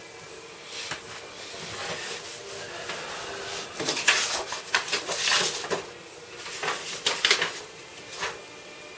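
Short scrapes, knocks and rustles of objects being handled on a table and a sheet of paper being picked up, coming in a cluster from about three and a half seconds in and again shortly before the end.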